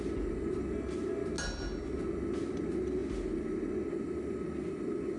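A hammer strikes a hand punch held on red-hot flat bar on the anvil: one sharp, ringing blow about one and a half seconds in and another at the very end. A steady rushing noise runs underneath.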